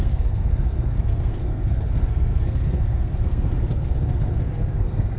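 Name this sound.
car road noise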